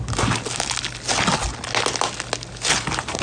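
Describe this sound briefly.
Thick white glue-base slime with mixed beads, stretched, folded and pressed by hand, making irregular bursts of sticky crackling and tearing sounds with short pauses between handfuls.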